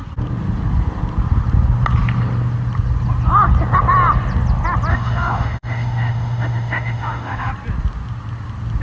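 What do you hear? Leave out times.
Distant voices of people calling across an outdoor game over a steady low hum.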